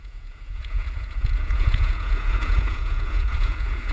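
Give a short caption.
Snowboard sliding and carving on packed snow, a hiss and scrape that swells and fades with the turns, under a heavy low rumble of wind buffeting the camera's microphone at riding speed.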